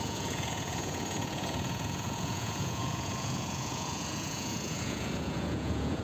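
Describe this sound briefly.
Bajaj Pulsar NS160's single-cylinder engine running under way through city traffic, with wind rushing on the microphone.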